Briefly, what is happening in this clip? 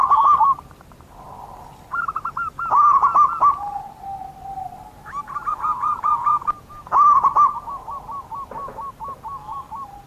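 Zebra doves (perkutut) cooing.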